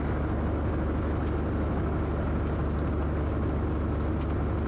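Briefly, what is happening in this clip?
Cessna R172K Hawk XP's six-cylinder Continental IO-360 engine and propeller, heard from the cockpit.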